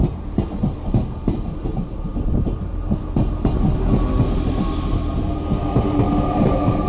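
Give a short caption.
Z5600 and Z20900 double-deck Transilien electric multiple units pulling out and passing close by, the wheels clacking on the rails in a rapid irregular series over steady tones.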